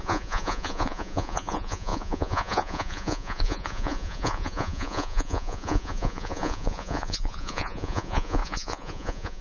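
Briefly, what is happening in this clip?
Biting and chewing of frozen basil-seed ice: a dense run of crunches and cracks as the ice is bitten and chewed.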